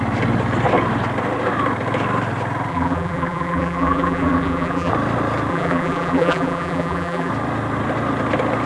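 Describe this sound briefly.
Motorcycle engine running at a steady pace while riding, with a few faint clicks from the road.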